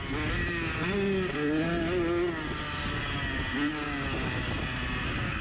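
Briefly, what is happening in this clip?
Two-stroke motocross bike's engine heard on board, revving up and dropping off over and over as the throttle is opened and closed.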